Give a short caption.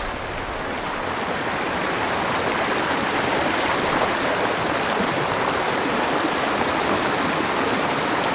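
Small, shallow mountain stream flowing steadily over rocks and through riffles, an even, constant rush of water.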